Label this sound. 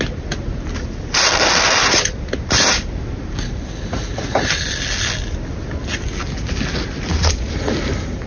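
aerosol spray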